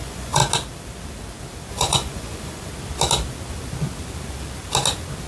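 Computer mouse button clicking faintly in quick pairs, four times, each pair two sharp clicks about a tenth of a second apart.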